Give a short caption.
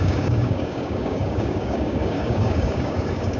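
Metal-turning lathe running under cut, its tool shaving long curling chips off a large spinning workpiece: a steady mechanical clatter over a low drive hum.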